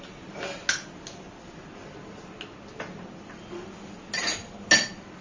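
Metal spoon clinking against a stainless-steel mixing bowl as ginger-garlic paste is spooned in. There is one clink about half a second in, then a couple more near the end, the last the sharpest.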